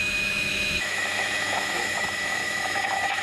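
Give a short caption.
Light turbine helicopter of the MD 500 type: steady high turbine whine over heavy rotor and wind noise from inside the open-door cabin.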